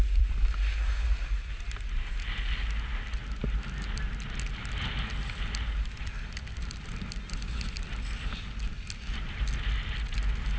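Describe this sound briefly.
Skis hissing and scraping over snow during a descent, with wind buffeting the camera's microphone.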